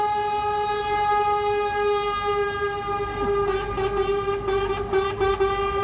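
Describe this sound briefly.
Lorry air horn held in one long, steady, loud note.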